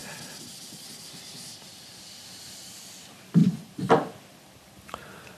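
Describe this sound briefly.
A board eraser rubbing across a smartboard screen, wiping off pen marks.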